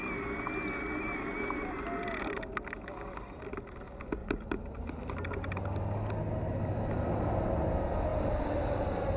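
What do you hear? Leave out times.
Riding noise on a bicycle: wind on the microphone and tyres on a paved road.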